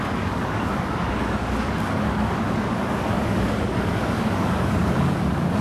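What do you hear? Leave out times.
Steady traffic noise, with a low engine hum running underneath.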